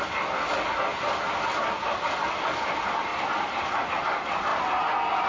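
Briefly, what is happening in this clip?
Model trains running on the layout's track: a steady rolling rush of metal wheels with a fast clickety-clack over the rail joints.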